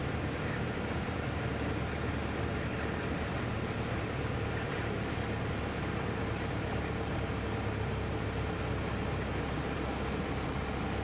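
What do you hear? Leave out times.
Aircraft engine and airflow noise in the cockpit through the flare, touchdown and rollout.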